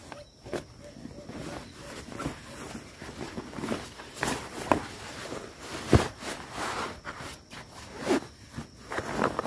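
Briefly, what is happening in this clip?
Rustling and crinkling of a nylon backpack and stuff sacks being handled and packed.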